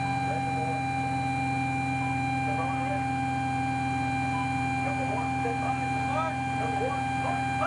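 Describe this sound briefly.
Inside the turret of an M109A6 Paladin, the vehicle's running machinery keeps up a steady hum and whine.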